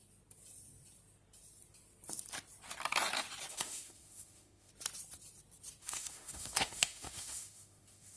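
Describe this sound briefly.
Packaging being handled: a paper leaflet and the remote's plastic sleeve rustling and crinkling in irregular bursts, with short quiet gaps between them.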